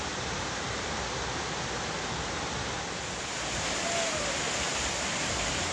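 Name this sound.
waterfall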